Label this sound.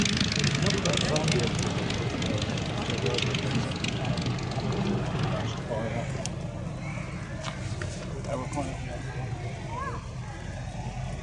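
propeller aircraft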